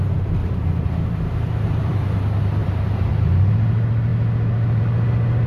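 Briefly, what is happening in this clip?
Truck driving through heavy rain on a flooded road, heard from inside the cab: a loud, steady low drone of engine and tyres over a constant wash of rain and water spray.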